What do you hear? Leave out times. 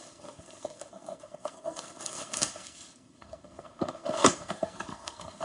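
Cellophane shrink wrap crinkling and tearing as a trading-card box is unwrapped and opened, with card packs rustling.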